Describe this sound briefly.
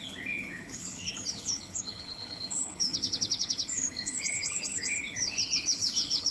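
Songbird singing high chirps and fast trills in bursts.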